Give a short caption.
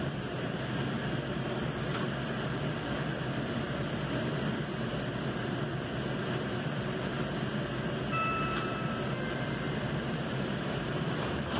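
Steady rumble and hiss inside a moving light rail car.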